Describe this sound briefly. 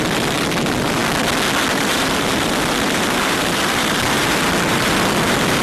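Rolls-Royce EJ200 turbofan jet engine running at high power on a static test, a steady, very loud rush of jet noise.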